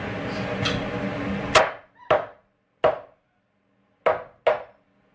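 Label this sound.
wood knocking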